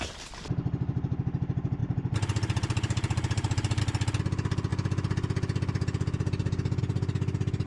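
A small engine starts up abruptly about half a second in and runs steadily with a fast, even chug.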